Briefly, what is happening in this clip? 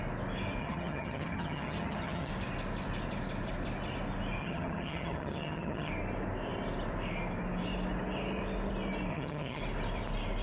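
Steady outdoor background with a low mechanical hum, and small birds chirping on and off high above it.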